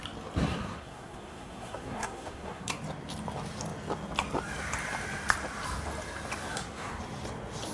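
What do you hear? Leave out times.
A man chewing a mouthful of spicy stir-fried pork close to the microphone, with scattered small clicks from metal chopsticks and dishes.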